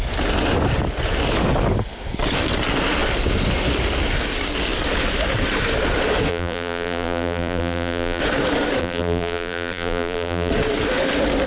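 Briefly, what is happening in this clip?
Mountain bike riding a trail: wind buffeting the microphone over the rolling tyre noise and frequent rattles and knocks from the bike.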